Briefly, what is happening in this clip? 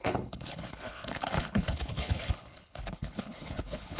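Cardboard shipping box being opened by hand: tape tearing and flaps pulled apart, with crumpled paper packing rustling. The sound is irregular, tearing and crinkling noises broken by a couple of short pauses.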